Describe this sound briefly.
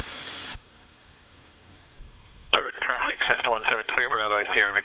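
Cockpit headset intercom and radio audio: a brief voice.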